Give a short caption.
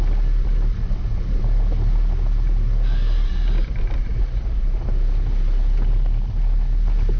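Sport-fishing boat's engines running with a steady low rumble, with wind buffeting the microphone.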